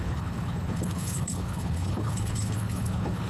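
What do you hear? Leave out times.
Braun roof-top wheelchair carrier (chair topper) running its electric motor to lower a folded wheelchair, a steady low hum with metallic rattling and clicks. The unit is working normally after a repair.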